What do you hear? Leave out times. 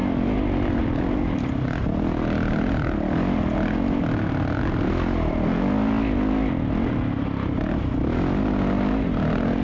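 Racing dirt bike engine ridden hard off-road, its pitch rising and falling constantly as the throttle is worked, with occasional knocks.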